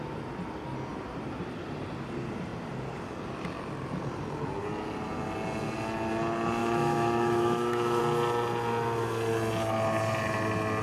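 Engine and propeller of a radio-controlled Extra 330 aerobatic plane making a low knife-edge pass. A steady drone grows louder, its pitch rises and then falls as the plane goes by, and it is loudest about seven and a half seconds in.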